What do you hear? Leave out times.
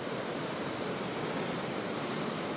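Steady rush of a fast mountain stream running over rock.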